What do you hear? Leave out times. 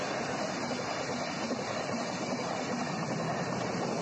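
Rajdhani Express LHB passenger coaches rushing past at full speed, a steady loud roar of wheels on rail.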